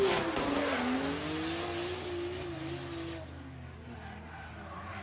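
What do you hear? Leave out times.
A drift car's engine revving up and down through a drift, its note wavering and climbing and falling, with tyre squeal beneath it.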